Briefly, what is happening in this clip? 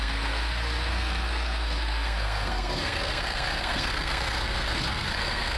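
Diesel engine of a heavy military tractor-trailer running steadily as the truck rolls past close by, a constant low rumble.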